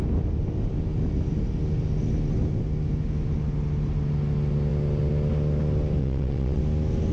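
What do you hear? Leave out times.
Motorcycle engine running at a steady road speed, its pitch drifting gently up and down with the throttle, with wind buffeting the camera microphone.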